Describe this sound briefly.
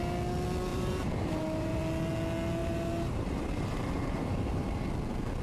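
Suzuki RG500 square-four two-stroke engine pulling hard under acceleration.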